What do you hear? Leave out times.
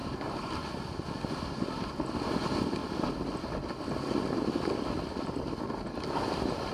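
Steady rushing noise of a dog sled on the move over snow, with wind on the microphone.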